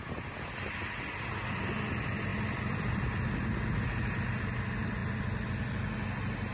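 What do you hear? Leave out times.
JCB 3CX backhoe loader's diesel engine running under hydraulic load while the backhoe arm is worked.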